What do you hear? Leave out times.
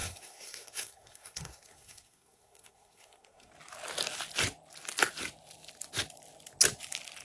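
Hands pressing, kneading and pulling glossy slime loaded with glitter, confetti and foam pieces, giving irregular crunching crackles and pops.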